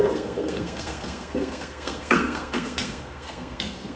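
Wooden spoon stirring thick cookie dough in a ceramic mixing bowl: irregular scrapes and knocks of the spoon against the bowl, with two louder knocks, one just after the start and one a little past halfway.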